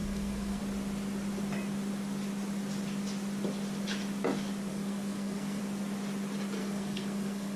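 A steady low hum, with a few faint light clicks and knocks about three and a half and seven and a half seconds in as a plastic jug of batter is tipped over a steel mixing bowl.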